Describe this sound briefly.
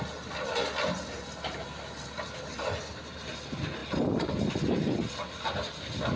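Hitachi hydraulic excavator working with its diesel engine running steadily. Bursts of clatter and knocking come as its bucket digs and drops soil and rocks into a dump truck's steel bed.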